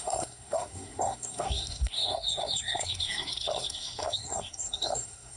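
Ruffed grouse hen giving soft, low clucks about twice a second. A songbird sings a quick series of high, descending notes in the background a couple of seconds in.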